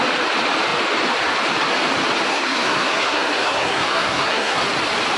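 Small waterfall cascading over rocks: a steady, unbroken rush of falling water.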